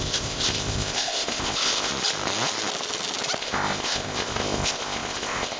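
Laser engraver etching the metal hammer head: a raspy, crackling buzz full of short rising and falling chirps that shift pitch as the beam scans across the design.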